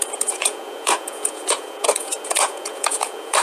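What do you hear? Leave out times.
A deck of playing cards being shuffled and handled, with scattered soft clicks and snaps.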